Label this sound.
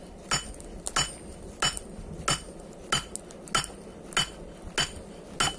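hammer on anvil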